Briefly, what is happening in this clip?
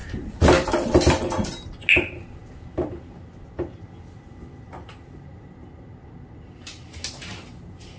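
An African grey parrot moving about in a cardboard box littered with shredded cardboard and paper.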